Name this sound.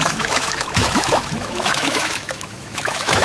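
fish splashing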